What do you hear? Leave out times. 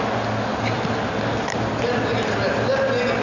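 Gym ambience of spectators' and coaches' voices over a steady low hum, with a few knocks from the wrestlers on the mat.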